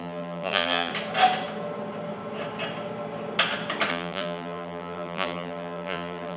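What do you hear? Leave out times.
Steady hum of a MIG welder switched on and standing by, with irregular metal clanks and knocks as steel parts are handled and set in place on the truck's frame.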